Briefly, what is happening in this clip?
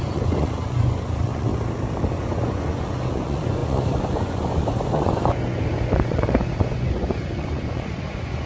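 Motorcycle engine running steadily under way, with a constant rush of wind and road noise.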